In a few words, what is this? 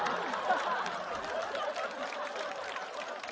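audience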